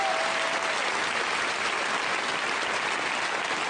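Theatre audience applauding steadily after a punchline, a dense even clapping with a brief held voice-like tone in the first second.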